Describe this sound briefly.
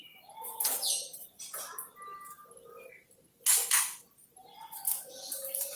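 Juvenile white-rumped shama chirping in its cage, with a few short, sharp calls.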